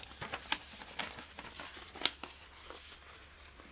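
Irregular light clicks and rustling of small objects being handled, with the sharpest click about two and a quarter seconds in, then quieter.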